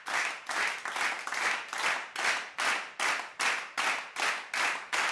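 Audience clapping in time, an even beat of about two and a half claps a second.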